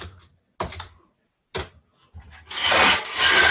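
Rubbing and scraping noises picked up by a microphone on a video call: a few short scuffs, then a louder rasping rush of about a second near the end, in two surges that cut off suddenly.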